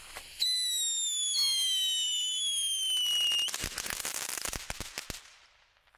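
Komet Blitzgewitter whistle fountains going off: two loud whistles, each gliding slowly down in pitch, overlap for a couple of seconds and cut off together, then a rapid burst of crackling pops follows and dies away after about a second and a half.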